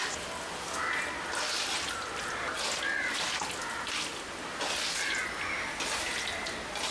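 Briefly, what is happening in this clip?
Hand kneading raw anchovies into a wet crushed-coconut mixture in a clay chatti: short squelches and scrapes, with a bird calling several times in the background.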